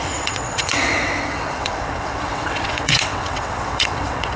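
Sharp clicks and light knocks of a folding aluminium camping cot's leg struts and plastic end fittings being handled. The loudest is a quick double click about three seconds in, with single clicks before and after.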